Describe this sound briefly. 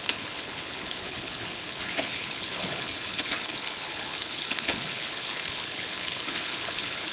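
Tomato-onion masala sizzling in hot oil in a metal pot as marinated raw chicken pieces are dropped in by hand, with a scattering of short knocks and clicks along the way.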